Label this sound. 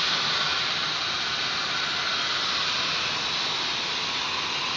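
ambient noise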